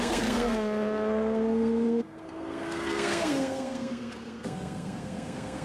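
Toyota Supra sports car speeding past at high revs, its engine note dropping in pitch as it passes. A second fast pass with the same falling pitch comes a few seconds later, followed by a steadier, lower engine drone.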